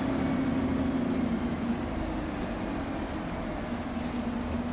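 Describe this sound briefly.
Dennis Dart bus heard from inside the saloon while under way: the diesel engine and Allison four-speed automatic gearbox running, their pitch rising and falling with the driving.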